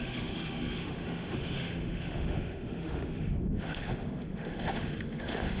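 Steady wind and water noise around a kayak. A few short, sudden sounds come about four seconds in and again near the end while a hooked trout is being brought in.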